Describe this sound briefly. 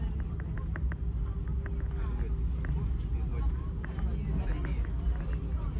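Airbus A320 airliner rolling out after landing, heard from inside the cabin: a loud, steady low rumble of the wheels on the runway and the engines, with people's voices over it.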